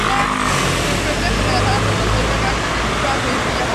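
Indistinct voices over a loud, steady low rumble of outdoor background noise.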